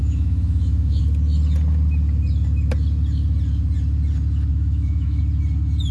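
Mercedes-Benz 300TE 3.4 AMG's 24-valve straight-six idling steadily, with birds chirping over it and a single click about two and a half seconds in.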